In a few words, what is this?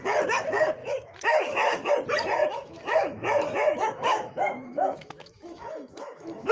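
dog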